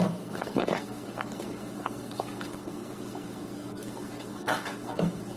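A spoon knocking and scraping against a metal stew pot during stirring: a few sharp knocks about half a second in and again near the end, over a steady low hum.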